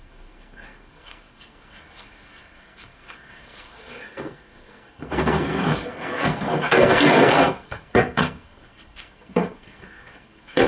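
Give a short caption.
Plastic food bowls being handled on a countertop.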